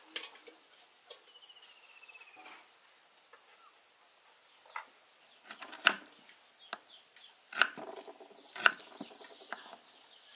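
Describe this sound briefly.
A kitchen knife chops pineapple on a wooden cutting board in a few sharp, separate knocks, the loudest sounds here.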